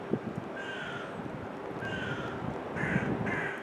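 A bird calling repeatedly: short calls that fall in pitch, about one a second, the last two close together.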